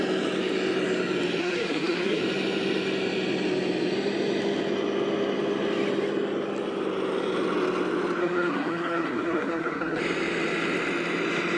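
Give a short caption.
Radio-controlled 8x8 military truck model running, a steady engine-like drone that holds one low pitch.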